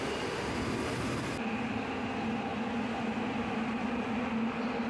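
Metro train sounds at a station platform: a dense rumble, then, from about one and a half seconds in, a steady low hum from a standing train.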